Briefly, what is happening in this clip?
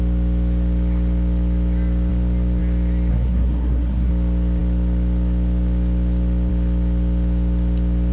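Steady electrical mains hum: a constant low drone with a stack of overtones, unchanging throughout, over a faint high hiss.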